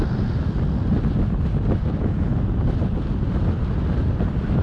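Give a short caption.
A car driving at road speed: steady low rumble of wind and road noise.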